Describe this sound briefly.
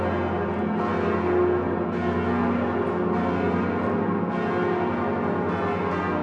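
The swinging bronze bells of Notre-Dame de Paris, bourdons included, ringing together in full plenum. The strikes overlap densely over a deep, steady hum, with no pause.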